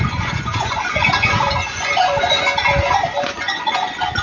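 A herd of goats bleating, many short calls overlapping one another.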